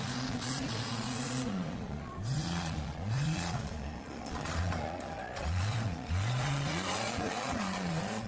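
Rough-truck race truck's engine revving hard as it charges over a dirt course, the pitch climbing and dropping again and again with each burst of throttle.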